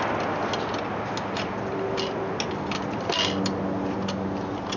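Scattered small clicks and light metal taps from hand work on a bicycle mudguard stay and its clamp, the loudest a sharp clink about three seconds in.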